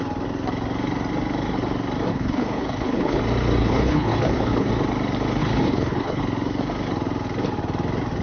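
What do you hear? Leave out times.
Hero Xpulse 200's single-cylinder four-stroke engine running at low revs that rise and fall a little as the motorcycle is ridden over a very rocky track, under a steady haze of ride noise.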